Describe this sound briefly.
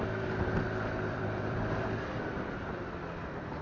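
Motorcycle engine running on the move, with wind and road noise.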